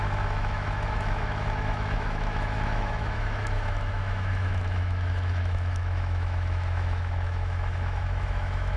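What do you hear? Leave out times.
Racing go-kart engine running at speed, heard onboard, its note holding fairly steady with small rises and dips in pitch.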